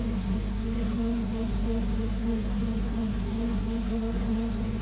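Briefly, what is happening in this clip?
Steady electrical hum made of several constant tones over an even hiss, unchanging throughout, with no street or tram sound.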